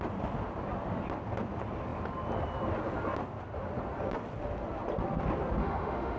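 Fireworks display: aerial shells bursting with sharp bangs at irregular intervals, several in quick succession near the end, over a steady background rumble.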